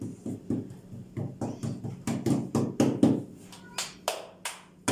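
Hands patting and pressing a soft disc of yeast dough flat on a silicone baking mat: a fast run of soft slapping taps, several a second, with a short pause about four seconds in as the disc is lifted and turned.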